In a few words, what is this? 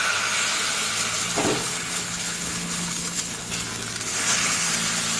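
frying food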